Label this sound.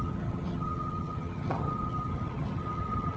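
back-up alarm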